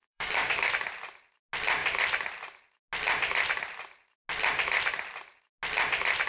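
Audience applauding after a talk, chopped into about six near-identical bursts of roughly a second each with abrupt silent gaps between them, as if one short stretch of applause were looped.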